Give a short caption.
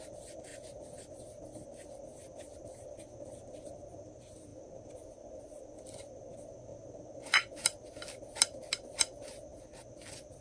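Glossy slime being worked by hand, making irregular sticky clicks and little crackling pops.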